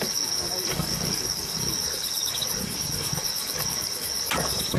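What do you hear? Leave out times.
Lions squabbling over a kill.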